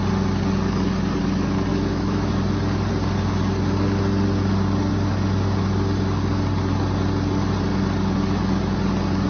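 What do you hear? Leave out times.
Commercial lawn mower's engine running steadily while cutting grass, a constant low hum with no change in speed.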